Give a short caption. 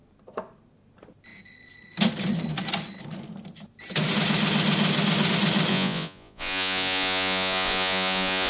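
Lego pneumatic engine running on compressed air: a fast mechanical clatter of its pistons and valves mixed with a hiss of exhausting air.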